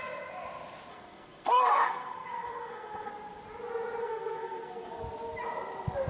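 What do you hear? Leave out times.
Distant pack of Penn-Marydel foxhounds giving tongue on a fox's line, several long drawn-out cries overlapping in chorus.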